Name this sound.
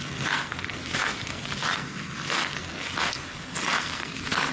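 footsteps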